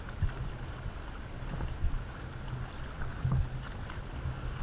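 Sea water sloshing and splashing around a camera at the water's surface, muffled, with irregular dull thuds as waves and swimming strokes hit it.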